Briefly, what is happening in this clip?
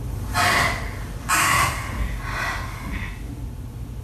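A woman's sharp, pained breathing: four loud gasps in two pairs.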